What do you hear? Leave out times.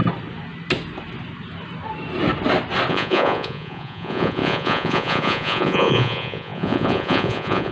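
Kitchen knife slicing raw pork on a plastic cutting board: repeated scraping strokes through the meat, with the blade knocking sharply on the board now and then.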